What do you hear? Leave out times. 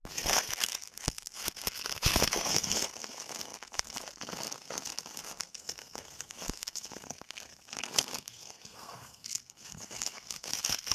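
Dry fallen leaves rustling and crackling right at the microphone as the phone is handled and set down among them.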